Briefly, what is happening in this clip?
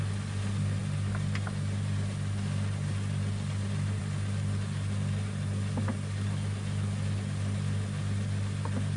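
Electric wet saw's motor running with a steady, loud hum and its blade spinning free.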